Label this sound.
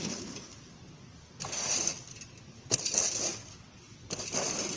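rake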